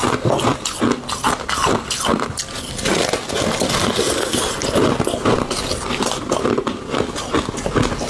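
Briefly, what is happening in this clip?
A person biting into and chewing a brittle sheet of ice: continuous close-up crunching and crackling with many sharp snaps as the ice breaks between the teeth.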